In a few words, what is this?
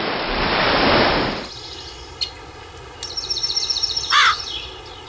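waves and birds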